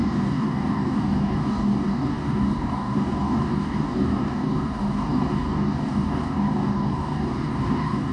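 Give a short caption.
Steady hum of a running motor, unchanging, with a faint steady tone in it.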